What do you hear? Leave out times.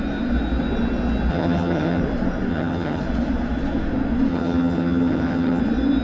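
Vario LF2+ tram running along the track: a steady rumble of wheels on rail, with faint high tones that rise and fall.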